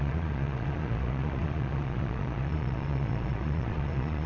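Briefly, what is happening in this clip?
Steady in-cabin road noise of a first-generation Mazda 6 driving on a wet road: a deep, even rumble with tyre hiss.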